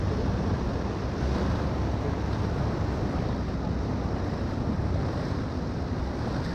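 Steady wind noise on the microphone over rushing river water along the tubes of a moving inflatable raft.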